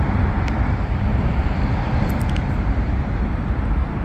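Steady, low outdoor background rumble with no distinct event, and a few faint clicks about two and a half seconds in.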